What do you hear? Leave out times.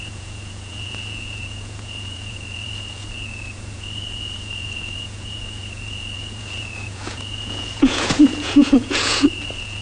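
A cricket trilling steadily at one high pitch over a low steady hum.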